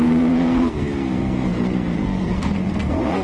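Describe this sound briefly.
Kawasaki KX250F's four-stroke single-cylinder engine pulling steadily as the motocross bike is ridden along a dirt track, heard from a helmet camera.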